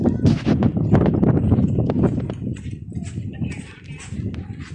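Footsteps on sand, an uneven run of soft thuds, with a low rumble underneath.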